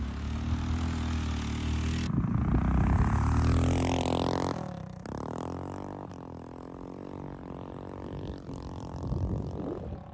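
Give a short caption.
Predator 212 single-cylinder four-stroke engine on a mini bike, run with its governor removed and a 22mm carburettor fitted, revving hard as the bike accelerates, its pitch climbing steadily.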